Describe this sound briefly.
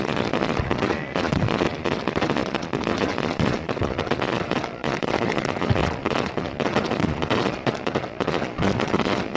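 Fireworks display: aerial shells bursting in a rapid string of bangs.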